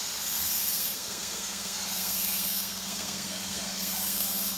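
CNC 3D wire-bending machine running as it forms 4.0 mm wire: a steady hum with a short high hiss that repeats about every two seconds.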